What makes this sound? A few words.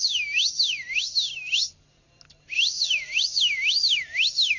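whistle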